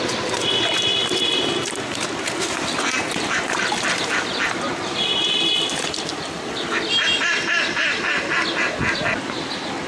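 Bird calls, likely a duck's: a short call about half a second in, another about five and a half seconds in, then a fast series of about four calls a second near the end. Under them is a light patter of clicks and rustles from fish flapping in a cast net on the grass.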